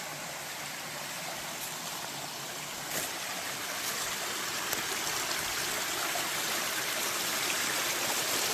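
Small mountain stream running over rocks, a steady rushing and trickling that grows gradually louder.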